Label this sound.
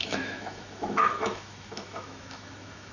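multimeter probes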